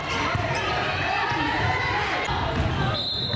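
Live sound of a basketball game in a large gym: a ball dribbled on the hardwood court and indistinct voices of players and onlookers echoing in the hall. A brief high whistle sounds near the end.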